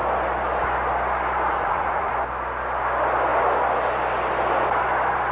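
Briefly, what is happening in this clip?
A motorboat running at speed across open water.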